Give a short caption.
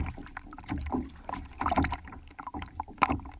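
Water slapping and gurgling against a plastic kayak hull at the waterline, in dense, irregular knocks and splashes.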